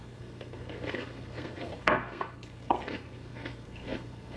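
Metal spoons clinking and scraping against small glass bowls of cereal and milk: a scatter of light irregular taps, the sharpest a little after two seconds in and again near three seconds, over a faint steady low hum.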